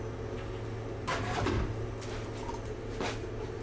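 A few short metallic knocks and clacks from a thin spring-steel flex plate being handled and set down onto a 3D printer's magnetic bed, the loudest about one and a half seconds in, over a steady background hum.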